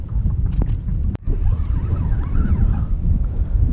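Wind buffeting the microphone on an open boat: a rough, steady low rumble, with one sharp click about one and a half seconds in.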